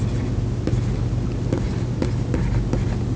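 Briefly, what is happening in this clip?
Pen stylus tapping and scratching on a writing tablet as an equation is handwritten.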